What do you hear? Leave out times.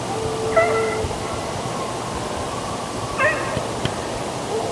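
Hunting hounds on a deer drive baying.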